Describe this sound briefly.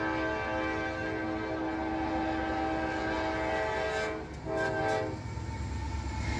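Nathan K5LA five-chime air horn on a GE AC44C6M locomotive sounding for a grade crossing.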